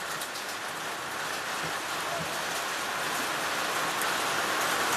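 Heavy rain mixed with a little hail pouring down, growing steadily louder as the downpour sets in.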